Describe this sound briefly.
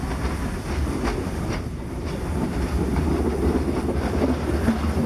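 A DR class 52 2-10-0 steam locomotive rolling slowly past close by. Its wheels clack over the rail joints and points, and steam hisses around the cylinders.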